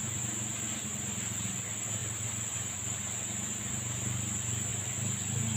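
Insects calling in one steady, unbroken high-pitched drone, with a low hum underneath.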